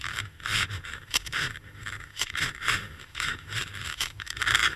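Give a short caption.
Rapid, irregular clicking and scraping of fishing line and tackle against an underwater camera housing as a lure is worked.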